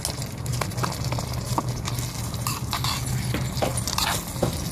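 Tiny steel slotted spatula clinking and scraping against a small steel pan while thick masala is stirred: irregular sharp taps, the loudest about a quarter-second in, over a steady low rumble.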